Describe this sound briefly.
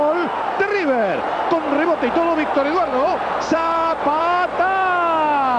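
A television commentator's drawn-out goal cry over steady crowd noise, marking a goal just scored.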